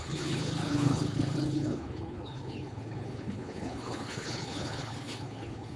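Road traffic: a motor vehicle's engine grows louder for about two seconds near the start, then settles into a steady low traffic hum.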